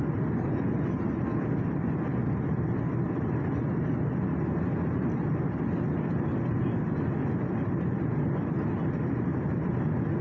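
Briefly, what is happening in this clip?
Steady cabin noise of an airliner at cruise altitude, the engines and rushing air heard from inside the cabin.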